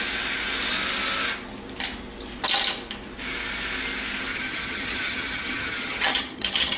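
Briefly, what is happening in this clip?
Cordless drill driving screws to fasten metal hooks to a picture frame.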